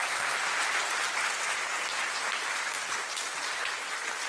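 Audience applauding, a dense spread of many hands clapping, with a few sharper single claps standing out.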